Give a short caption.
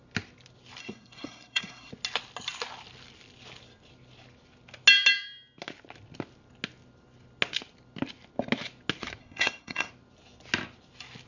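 A metal spoon stirring and scraping a thick minced seitan filling in a stainless steel mixing bowl: scattered clicks and scrapes of metal on metal.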